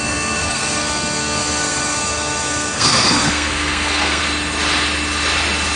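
Hydraulic drive of a container tilt unloader running steadily as it raises a shipping container. About two and a half seconds in there is a brief loud rush of noise, after which a lower steady hum takes over, swelling gently about once a second.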